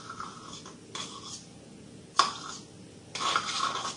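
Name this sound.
scraping utensil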